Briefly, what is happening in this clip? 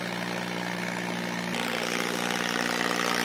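Escort 340 tractor's diesel engine running steadily while working a harrow through the soil, puffing black smoke under load.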